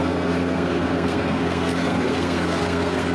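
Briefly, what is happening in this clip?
Steady low engine hum, like a motor running at idle, over a haze of wind and water noise.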